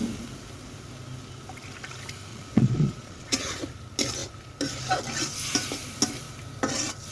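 A metal spatula stirring and scraping wet curry in a kadai over a low sizzle, just after water has been added. Sharp, irregular scrapes against the pan come thick from about two and a half seconds in, with one heavier knock near the start of them.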